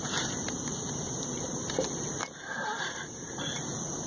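Handling noise from a handheld phone being moved: a couple of brief clicks, about two seconds in and again just after, over a steady background hiss.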